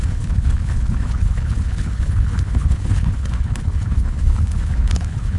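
Fire roaring: a loud steady low rumble with scattered sharp crackles.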